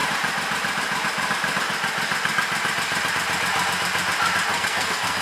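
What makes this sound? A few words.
motorcycle engine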